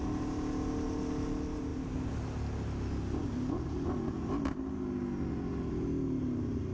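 2017 Aprilia Tuono V4 1100 Factory's V4 engine running under way, with wind noise over it. About four and a half seconds in there is a sharp click, and the engine note then falls steadily as the bike slows.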